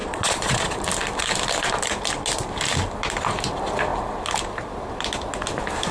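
Thin plastic seedling module tray crinkling and crackling in irregular sharp clicks as gloved hands squeeze and work it to free a seedling plug. The clicks thin out near the end.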